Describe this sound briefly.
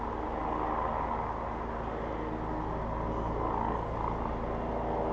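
Road traffic: a steady low engine rumble with a pitched hum that shifts now and then as vehicles run.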